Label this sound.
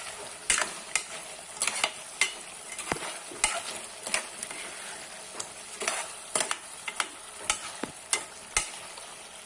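ladle stirring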